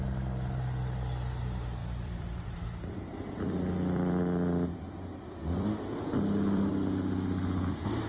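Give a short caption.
Diesel semi-truck engines pulling away under hard acceleration, the loud exhaust note climbing in pitch through each gear and falling back at the shifts.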